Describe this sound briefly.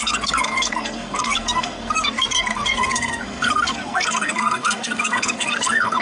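Indistinct chatter of several people talking at once in a crowded room, with scattered small clicks and knocks.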